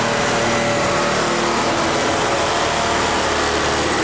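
Reciprocating saw running steadily as it cuts through a wooden floor joist. The blade is not pinching, which here means the board carries little load.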